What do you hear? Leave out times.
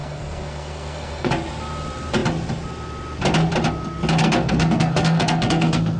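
A wheel loader's diesel engine runs throughout and builds under load as the bucket tips.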